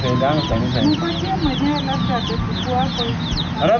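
Domestic chickens clucking continuously, with many short high chirps over the clucks.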